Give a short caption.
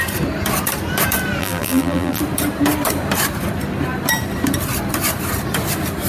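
Two metal spatulas chopping and scraping green tea ice cream on a stainless steel cold plate: quick, irregular clinks and scrapes of steel on steel as the mix freezes on the pan.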